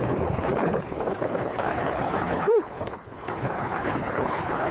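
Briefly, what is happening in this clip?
Wind buffeting the microphone in a steady rumble.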